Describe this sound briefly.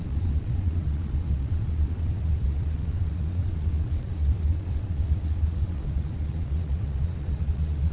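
Steady, high-pitched insect trilling, cricket-like and unbroken, over a constant low rumble.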